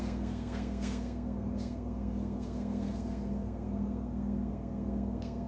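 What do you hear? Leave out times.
Steady low hum of room tone.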